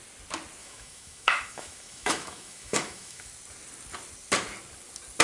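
Two wooden spoons knocking and scraping against a nonstick skillet as cream-coated mustard greens are tossed, about seven strokes, each a second or so apart, over a faint sizzle from the pan.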